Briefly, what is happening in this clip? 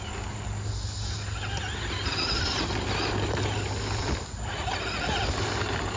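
Brushed electric motor and drivetrain of a Traxxas Slash 2WD radio-control short-course truck running as it drives laps on a dirt track.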